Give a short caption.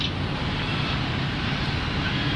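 Steady road and engine noise of a car being driven, heard from inside the cabin, with a low hum underneath.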